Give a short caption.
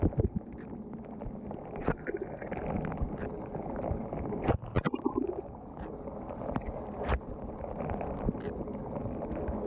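KitchenAid KDTM604 dishwasher in its wash cycle: water jets spraying and splashing around the inside of the tub, heard from within it as a steady, muffled rush.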